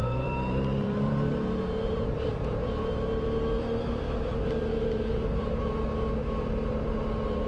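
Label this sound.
car engine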